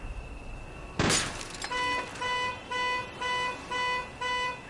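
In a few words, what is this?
car alarm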